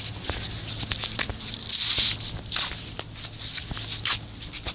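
Short scratchy rustling and scraping noises, several separate strokes, the loudest a brief hiss about two seconds in.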